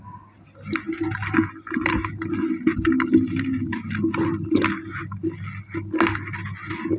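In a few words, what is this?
crumbling cement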